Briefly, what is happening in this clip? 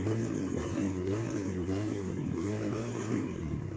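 Motorcycle engine fitted with a Honda Tiger slide-type carburetor, running under way on a rough dirt trail.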